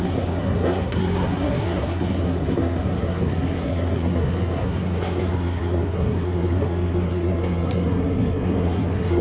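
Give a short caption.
Horizontal directional drilling rig running as the reamer breaks out of the bore, a steady low machine drone.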